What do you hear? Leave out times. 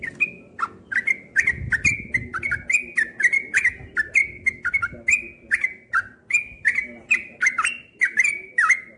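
Caged yellow-vented bulbul (trucukan) singing in rapid runs of short, chattering whistled notes.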